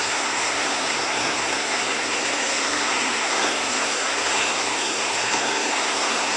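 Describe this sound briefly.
Steady rain falling, an even hiss with no single drops or other sounds standing out.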